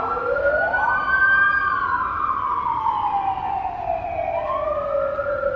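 Emergency vehicle siren wailing: two overlapping tones that slowly rise and fall, one sweeping up again near the end.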